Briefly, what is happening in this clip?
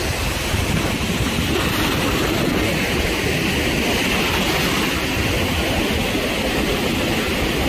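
Surf breaking and washing up on a sandy beach, a steady rushing hiss, with wind buffeting the microphone as a low rumble.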